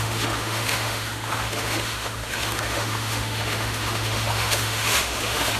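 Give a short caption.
Pool water splashing and sloshing continuously as two children drive bodyboards through it to whip up waves.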